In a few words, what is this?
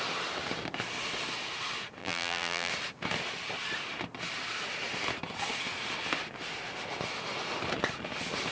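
ball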